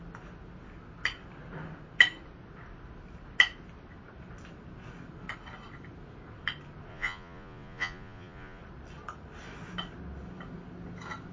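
Metal spoon clinking and tapping against a plate while eating: a scatter of short, sharp, ringing clinks, the two loudest about two and three seconds in, with lighter taps later.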